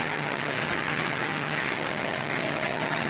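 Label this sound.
crowd applause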